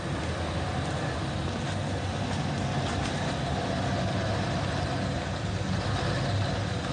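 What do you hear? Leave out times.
1961 Studebaker Hawk's engine running at low speed as the car creeps forward, growing gradually louder as it comes closer.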